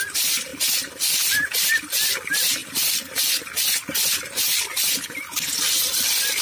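Snail shells grating against each other inside a woven plastic bag that is rubbed back and forth by hand to scrub them clean: rhythmic rasping strokes, about two and a half a second, that merge into a steadier rustle near the end.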